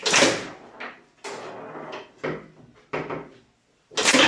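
Foosball table in play: players on steel rods strike the ball, which knocks against the wooden table. Two loud bangs, about half a second in and near the end, with lighter clacks between.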